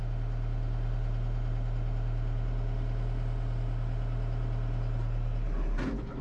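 Case IH 75C tractor's four-cylinder diesel engine running steadily, heard from inside the cab. Its note changes near the end, with a short clunk.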